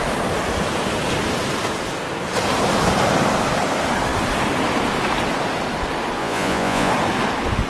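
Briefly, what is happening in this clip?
Sea surf washing onto a sandy shore in steady swells.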